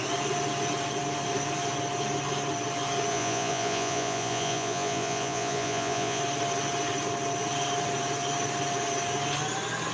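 KitchenAid Artisan stand mixer running with its whisk beating chilled coconut cream into whipped cream. Its motor gives a steady whine that rises just as it starts and steps up slightly in pitch near the end as it speeds up.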